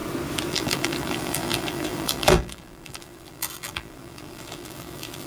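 Rotary leather hole-punch pliers clicking as they punch holes through leather: a run of small clicks, then one loud, sharp snap about two and a half seconds in, followed by a few faint clicks.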